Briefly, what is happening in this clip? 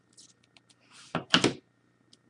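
Hard plastic trading-card holders being handled and set down on a table.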